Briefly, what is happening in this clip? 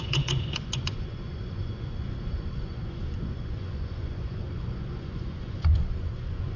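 Steady low hum of a robot workcell, with several short bursts of rapid light metallic clicks as a robot gripper works at a rack of steel bolts. Two single sharp knocks.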